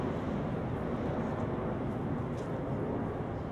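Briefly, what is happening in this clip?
A train passing on the rail line alongside the park.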